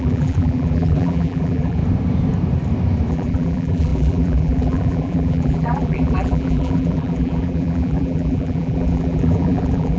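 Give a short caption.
Cummins ISL9 diesel engine of a 2011 NABI 416.15 (40-SFW) transit bus with a ZF Ecolife six-speed automatic, heard from on board, running steadily with a loud low drone.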